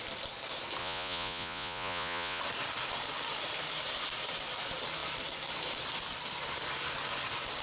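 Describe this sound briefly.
A small model steam locomotive running on three-rail track, powered by PWM DC: a faint, steady whirring hiss from its electric motor and rolling wheels, with fine clicking.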